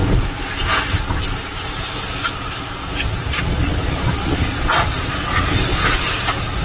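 Light handling noise: scattered small clicks and rubbing as small tools and parts are handled on a wooden workbench, with one sharper click about five seconds in.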